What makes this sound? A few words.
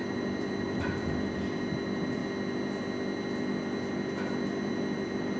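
electrical hum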